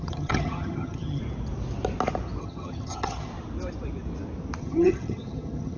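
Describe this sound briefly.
Pickleball paddles hitting a plastic ball and the ball bouncing on the hard court: about a dozen sharp pops at irregular intervals.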